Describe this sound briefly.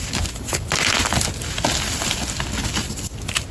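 A block of gym chalk crushed and crumbled in a hand: crackling, crunching and the patter of falling chalk, with a few sharp snaps.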